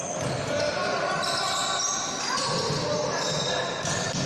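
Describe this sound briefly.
Live basketball game sound in a large hall: the ball bouncing on the hardwood court, sneakers squeaking and players calling out.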